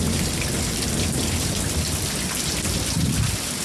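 Steady rain falling, with single drops ticking close by.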